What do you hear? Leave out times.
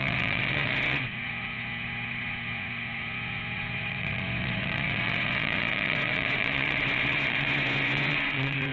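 Race motorcycle engine heard from a camera mounted on the bike. The engine note climbs and falls repeatedly as the bike accelerates out of corners and slows into them.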